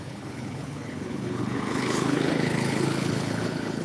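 Engine of a passing motor vehicle, swelling up about two seconds in and then fading.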